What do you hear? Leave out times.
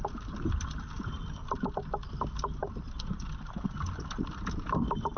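Sound picked up underwater by a submerged action camera in its housing: a steady low rumble of water against the case, with clusters of rapid clicks and crackles.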